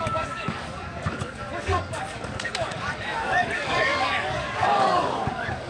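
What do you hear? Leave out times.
A basketball bouncing on an asphalt court, scattered knocks under the chatter and shouts of a crowd of onlookers and players.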